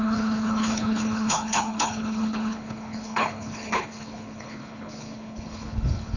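Stainless steel tongs and a steel hotel pan clinking and knocking as the roasting pan of beef is handled, with several sharp metallic knocks over a steady hum of kitchen equipment. A few dull thumps follow near the end.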